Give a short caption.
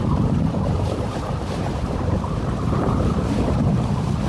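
Strong wind buffeting the microphone in a steady, loud roar, with the rush of water and a boat underneath.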